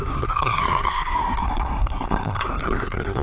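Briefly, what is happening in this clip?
Emergency siren in a slow wail.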